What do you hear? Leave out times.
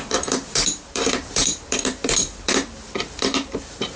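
Trend T5 router's collet nut being worked with a spanner to secure a newly fitted cutter: a string of irregular sharp metal clicks and taps.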